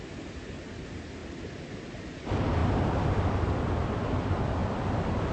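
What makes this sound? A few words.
stream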